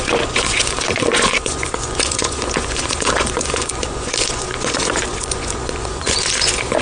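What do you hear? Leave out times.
Hands squeezing and crumbling blocks of gym chalk into crumbs and powder: a dense, irregular run of crisp crunches and crackles.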